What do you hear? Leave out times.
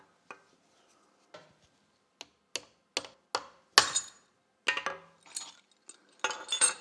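A hammer tapping a steel drift wedge through the slot of a drill press spindle to knock the Morse taper No. 3 arbor loose: about a dozen sharp metallic taps, growing harder.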